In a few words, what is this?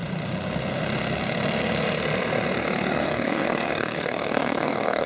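go-kart engine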